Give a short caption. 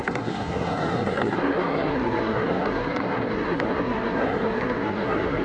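Inside a KiHa 31 diesel railcar under way: the steady rumble of the diesel engine and of wheels on rail.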